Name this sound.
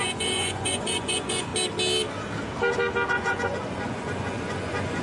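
motorcycle horn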